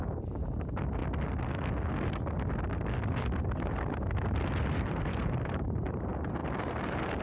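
Strong wind buffeting the microphone: a loud, gusty rumble that swells around the middle.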